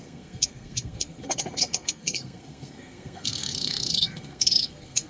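Lovebird calling: a quick series of short, sharp, high-pitched chirps, with a longer burst of shrill chatter about halfway through.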